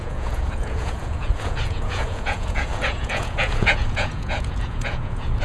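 A small terrier panting rapidly close to the microphone, about three to four quick breaths a second.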